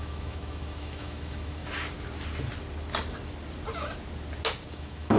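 Low steady hum with a few short clicks and scrapes as a paintbrush works on a board and paint supplies are handled. The loudest is a knock near the end.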